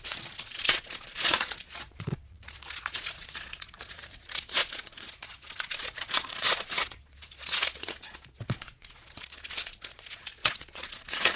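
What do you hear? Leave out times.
Foil trading-card pack wrappers being torn open and crinkled by hand, a steady run of irregular crackling rips.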